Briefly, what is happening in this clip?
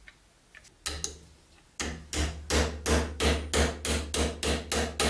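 Small hammer peening the steel pins of a knife's bolster against the anvil of a bench vise.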